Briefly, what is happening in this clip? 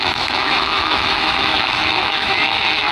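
Sokol 310 Soviet AM pocket transistor radio hissing with static from its small speaker, broken by scattered clicks and crackles.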